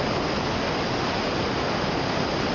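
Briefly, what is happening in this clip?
Steady rushing wind noise from airflow over the onboard camera's microphone on a fixed-wing FPV plane in level flight, with a faint, steady high-pitched whine above it.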